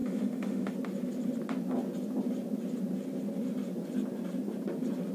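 Marker pen writing on a whiteboard: faint scattered taps and scratches of the pen strokes over a steady low room hum.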